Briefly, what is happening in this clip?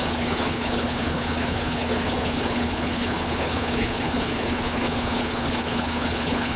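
Cummins ISX15 inline-six diesel engine running steadily with a high whine over its low drone.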